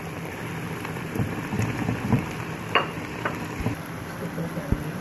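Chicken samosas deep-frying in very hot oil, a steady sizzle and crackle. A few clicks and knocks sound in the middle, the loudest a little past halfway, and two low thumps come near the end.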